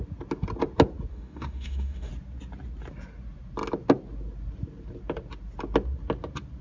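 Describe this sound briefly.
Screwdriver tightening a sun visor mounting screw into its ceiling bracket: irregular clicks, scrapes and sharp taps of the tool and visor hardware.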